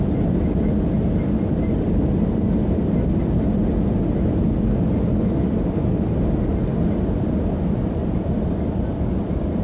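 Steady, low-pitched cabin noise of an airliner climbing after take-off: engines and rushing air heard from inside the cabin.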